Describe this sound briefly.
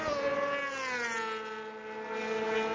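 Honda CBR600RR inline-four race engines at high revs.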